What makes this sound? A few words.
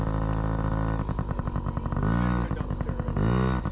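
engine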